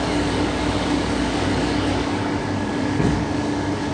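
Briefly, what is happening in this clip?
Tub-tilting device of an industrial spiral mixer running with a steady mechanical hum as it lowers the stainless steel tub back to upright.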